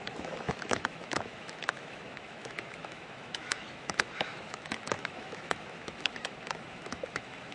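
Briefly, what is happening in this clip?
Rain falling steadily, a soft hiss with many irregular sharp drop taps.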